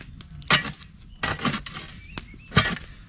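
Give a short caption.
Hand digging tool striking and scraping stony soil at the bottom of a pit.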